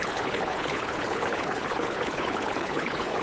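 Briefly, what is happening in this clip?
Steady, even rush of running water, a rain-and-water ambience track with no change in level.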